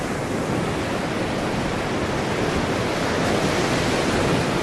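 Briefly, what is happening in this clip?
Sea surf washing on a shore, with wind.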